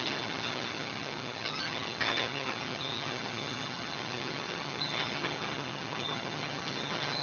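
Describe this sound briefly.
Diesel engine of a tracked earth-moving machine running steadily, its steel tracks and bucket clanking and squealing as it works over rubble and stone, with repeated sharp knocks.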